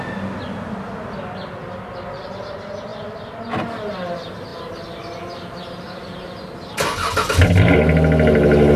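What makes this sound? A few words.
car engine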